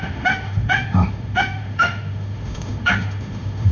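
A falcon giving a series of short, sharp calls, quick and close together at first, then more spaced, the last about three seconds in.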